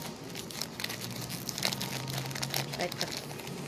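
Crinkling of a small plastic wrapper being handled and opened by hand, with irregular sharp crackles throughout.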